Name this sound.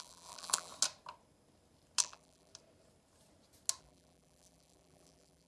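stick on cup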